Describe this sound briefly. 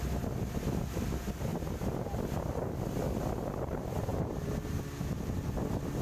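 Speedboat's outboard motor running steadily at cruising speed, with water rushing past the hull and wind on the microphone.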